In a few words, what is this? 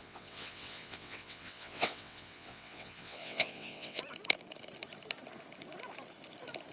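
wood fire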